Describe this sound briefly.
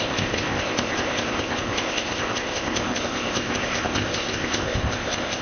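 Garden-railway model train running, heard from on board: a steady rolling rumble with fast, even clicking of the wheels over the rail joints and a faint steady whine.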